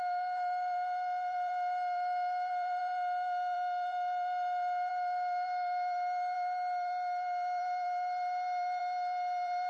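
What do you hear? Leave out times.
Darley Model 2 outdoor warning siren sounding one steady tone at constant pitch and level during a tornado siren test.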